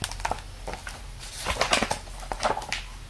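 Pages of a picture book being turned and handled: a string of soft paper rustles with small clicks and taps, a little louder around one and a half seconds in.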